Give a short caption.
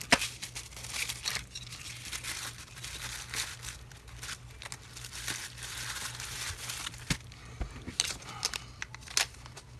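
Plastic packaging and a bubble-wrap mailer being crinkled and torn open by hand, with many sharp crackles.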